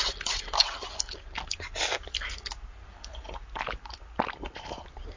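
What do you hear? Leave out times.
A person eating crunchy food from a paper cup.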